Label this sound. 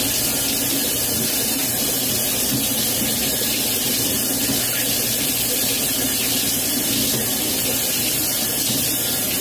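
water tap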